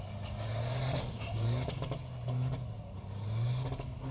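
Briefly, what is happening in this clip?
Diesel engine of a tractor-trailer truck working hard under a heavy load as it hauls a sand dredge boat on a lowboy trailer over soft dirt. The engine note wavers up and down over a rough, noisy background.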